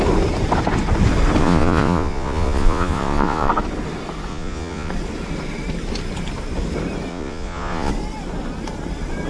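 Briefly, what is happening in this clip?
Mountain bike rolling fast down a dirt singletrack: the tyres run over the dirt, the bike clicks and rattles over bumps, and wind rushes over the microphone.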